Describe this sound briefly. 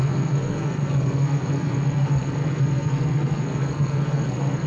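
Teeth being brushed with a manual toothbrush.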